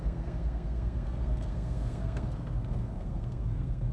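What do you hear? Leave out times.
Steady low rumble of engine and tyre noise inside a moving car's cabin.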